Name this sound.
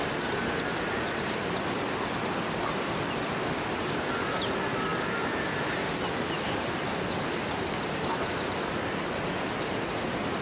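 outdoor ambience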